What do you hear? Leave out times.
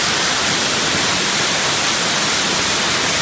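A waterfall's falling water rushing in a loud, steady roar.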